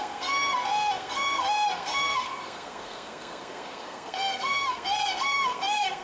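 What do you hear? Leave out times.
Common cranes calling in flight.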